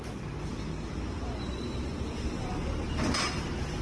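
Motorcycle workshop background: a steady low rumble, with one sharp clack about three seconds in.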